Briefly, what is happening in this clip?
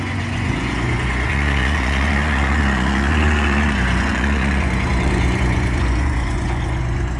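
A heavy cargo truck's diesel engine pulling away under power and driving past.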